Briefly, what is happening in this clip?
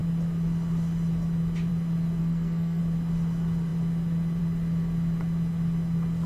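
Steady low electrical hum with background hiss, unchanging throughout, and a couple of faint ticks.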